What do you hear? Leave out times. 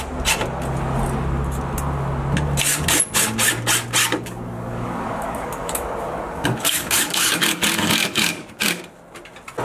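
Cordless driver driving screws into a drywall patch.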